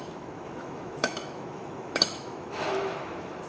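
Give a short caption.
Metal cutlery clinking against a ceramic dinner plate as food is scooped up.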